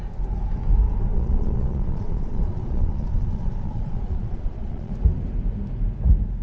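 Tyre and road noise inside the cabin of a Tesla Model 3 Performance driving on a wet road: a steady low rumble that dies away near the end as the car brakes hard from about 90 km/h almost to a stop.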